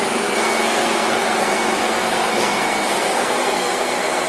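Steady hum and rush of air inside a Siemens C651 MRT train car, from its air-conditioning and onboard equipment running, with a low steady drone underneath.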